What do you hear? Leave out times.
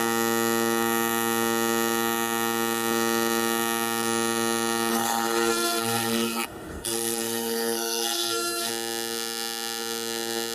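AC TIG welding arc on aluminum plate, a steady electric buzz.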